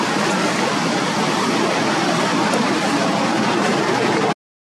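Steady rushing noise with no distinct events, dropping out to complete silence for about half a second near the end.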